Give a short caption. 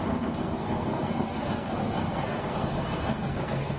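Suburban HÉV train running along the line, a steady low rumble of the carriage on the rails with occasional faint clicks.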